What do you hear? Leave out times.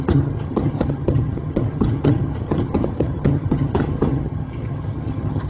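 Fingertips tapping on the tops of small cardboard blind boxes packed side by side in their display case.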